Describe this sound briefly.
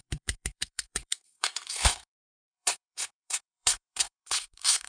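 Plastic model-kit handling.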